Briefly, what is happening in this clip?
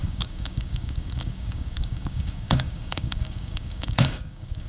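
Wood fire crackling in a wood-burning stove, with scattered small ticks and three sharp pops.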